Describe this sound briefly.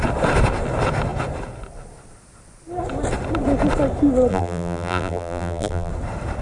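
Wind rumbling on an outdoor camera microphone, mixed with handling and walking noise.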